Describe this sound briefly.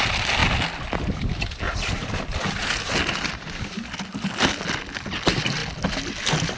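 Wind buffeting the microphone on a small boat at sea, a gusty low rumble, with irregular knocks and water sloshing against the hull.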